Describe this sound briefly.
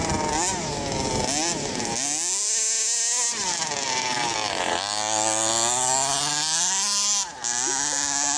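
Small two-stroke petrol engines of 1/5-scale HPI Baja RC cars (26cc) revving hard and easing off again and again, their pitch climbing as they accelerate and falling as they back off.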